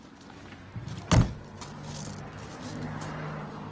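A single loud bang a little over a second in, followed by a steady low engine hum from a running vehicle or machine.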